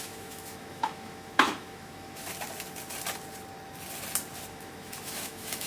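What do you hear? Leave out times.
Plastic cling film crackling as it is handled and pressed down over a glass bowl of shredded cabbage and carrot.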